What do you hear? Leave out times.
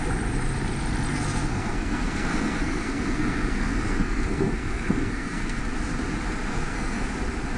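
Street traffic heard from a moving bicycle: a steady rumble of air and road noise.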